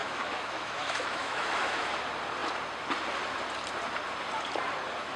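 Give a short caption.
Outdoor harbour ambience from a handheld camera's microphone: a steady wash of noise with a few faint clicks.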